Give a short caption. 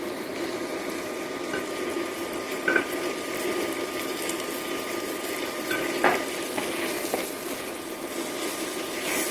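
Floured beef chunks sizzling as they fry in butter and olive oil in a pot, a steady crackle. A handful of sharp clicks and knocks come through it.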